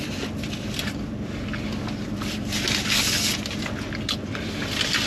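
A sheet of paper being handled and unfolded, crinkling and rustling, loudest around the middle, with a few sharp clicks near the end, over a faint steady hum.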